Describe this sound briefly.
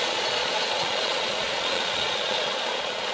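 Sunwing 'Classy' ground fountain firework spraying sparks with a steady hissing rush.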